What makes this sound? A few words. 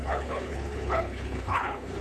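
dog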